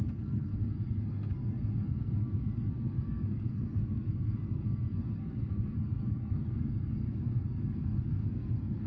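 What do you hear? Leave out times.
Steady low rumble of engine and airflow noise inside the cabin of a Boeing 777-300ER on approach with its flaps extended, heard from a window seat behind the wing. The twin GE90 engines are running.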